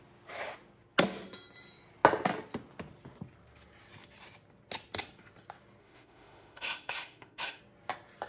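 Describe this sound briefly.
Irregular scraping and cutting on the foam legs of a coyote taxidermy form as the mold flanges are trimmed off.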